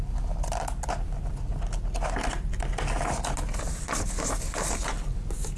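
Paper banknotes (prop money) rustling and snapping as they are pulled from a cash-envelope binder and counted by hand: a run of short, crisp rustles and flicks.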